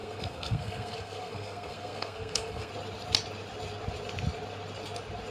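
Paper being folded and creased by hand on a clipboard: faint crinkles and a few small sharp clicks, the sharpest about three and a half seconds in, over a steady low hum.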